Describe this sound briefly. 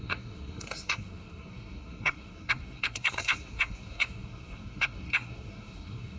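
American robins at the nest, with a run of short, high chirps and peeps and scattered sharp clicks and rustles as the adults bring food.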